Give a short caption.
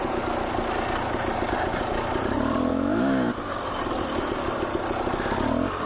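Two-stroke dirt bike engine running at low revs on a trail ride. The revs swell and drop back a few times.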